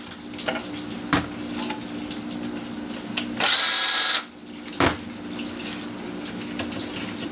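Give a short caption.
Cordless drill-driver backing out the small screws of a vehicle engine computer's circuit board: four short runs of its whining motor.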